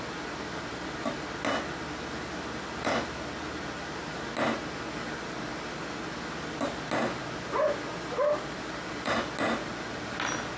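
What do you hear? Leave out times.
A hammer tapping a steel pin punch to drive a pin out of an Ithaca Model 49-S rifle's receiver: sharp metallic strikes.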